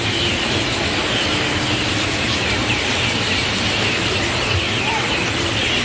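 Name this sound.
ambience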